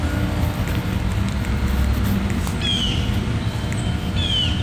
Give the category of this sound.
Soundscapes > Urban